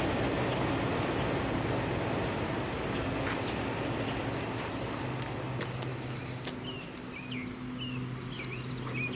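Rumble of a Reading & Northern Budd RDC diesel railcar train fading away after it passes, over a steady low engine drone. Birds chirp from about six and a half seconds in.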